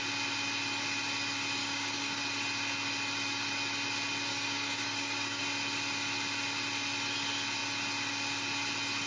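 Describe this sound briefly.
Steady electrical hum with a high whine of several constant tones, unchanging throughout, from powered-up cockpit equipment while the engine is stopped.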